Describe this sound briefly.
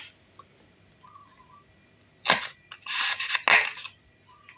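Plastic straw wrapper crinkling and tearing as a drinking straw is unwrapped.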